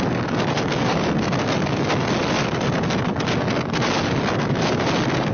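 Storm wind blasting straight onto a phone's microphone: a loud, continuous rush of wind noise with constant small surges and no let-up.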